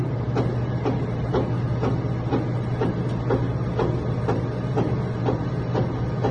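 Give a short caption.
Metal lathe turning down a jet pump drive shaft, its motor humming steadily while the cutting tool takes a cut.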